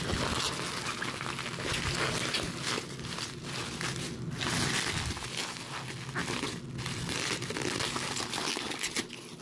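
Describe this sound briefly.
Plastic bubble wrap crinkling and rustling as hands pull and handle it, with many sharp crackles.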